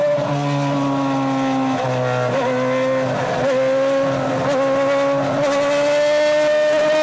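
Sauber C30 Formula 1 car's 2.4-litre Ferrari V8 running at high revs. Its pitch drops just after the start and sags for a few seconds, then climbs steadily as the car accelerates.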